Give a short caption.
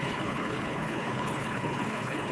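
Volvo FM 370 refuse truck's diesel engine running.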